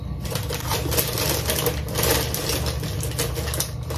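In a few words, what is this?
typing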